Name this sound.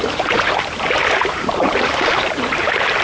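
fishing lure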